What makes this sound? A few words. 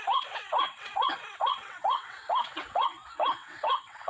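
waterhen call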